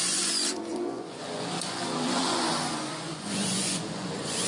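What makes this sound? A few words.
cordless drill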